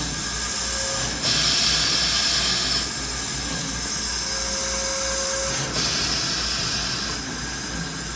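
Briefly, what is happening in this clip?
1919 50-ton railway steam crane running on compressed air instead of steam, with a steady mechanical hum.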